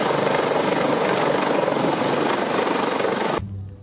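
Helicopter lifting off, its rotor and engine noise a steady, loud rush that cuts off abruptly about three seconds in.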